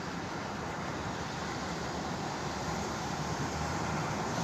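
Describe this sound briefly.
Alexandria Raml tram pulling into the station right alongside.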